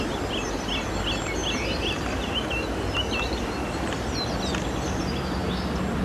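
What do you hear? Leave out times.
Outdoor birdsong: several small birds singing and calling, with a few quick runs of repeated high notes, over a steady low background rumble.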